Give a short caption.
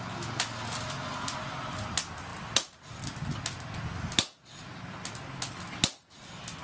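Sledgehammer blows on red-hot disc plough steel held on an anvil.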